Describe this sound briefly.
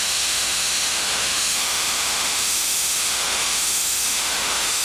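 Pressure-washer lance jetting water onto a painted pavement surface: a loud, steady hiss of spray.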